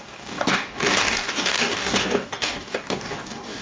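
Plastic food packaging crinkling and rustling as it is handled at a box, with one sharp knock just under a second in and irregular crackles after it.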